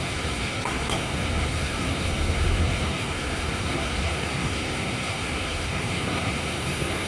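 Steady even hiss, with two light metal clinks about half a second in as the camp cook pot is lifted by its wire handle.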